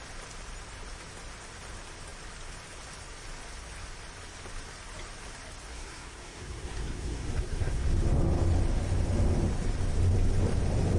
Light rain, wind and thunders 02
Summertime, light rain with heavy drops on the roof, light wind and distance thunders. Recorded with Neumann KM183 + Schneider Disc + Sound Devices Mix Pre 10 II.
rain, lightning, wind